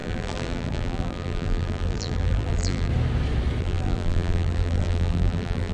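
Low, uneven outdoor rumble, with a faint knock about half a second in and two short, high, falling chirps around two and two and a half seconds in.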